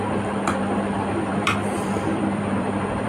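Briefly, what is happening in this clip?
Eating noodles with a metal fork from a white plate: a scattering of sharp clicks and taps.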